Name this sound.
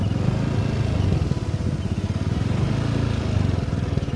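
motorcycle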